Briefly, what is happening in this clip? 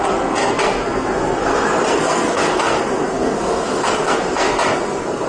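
A train of R32 stainless-steel subway cars pulling out and accelerating past: steel wheels clacking over rail joints in quick groups, over steady running noise with a rising whine underneath.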